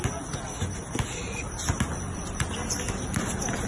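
Basketball being dribbled on an outdoor hard court: about five sharp bounces at uneven spacing, the loudest a little past three seconds in.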